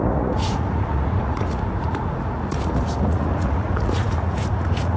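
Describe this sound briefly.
Tennis balls struck by rackets on a hard court.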